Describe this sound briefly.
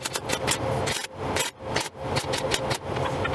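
MIG welding arc crackling and sputtering on preheated steel, in runs broken by many brief pauses, with a steady hum beneath.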